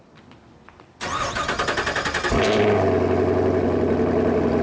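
A vehicle engine starts: about a second in, it cranks with a rapid pulsing for about a second and a half, then catches about halfway through and settles into a steady idle.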